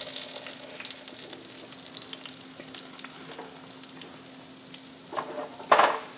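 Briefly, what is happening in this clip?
Floured, prosciutto-wrapped pork medallions sizzling in hot olive oil and butter in a frying pan.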